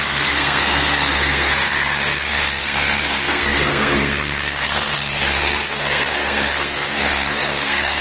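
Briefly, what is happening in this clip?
Pressure washer running steadily, its motor and pump humming under the hiss of the water jet as it sprays down a tractor's engine.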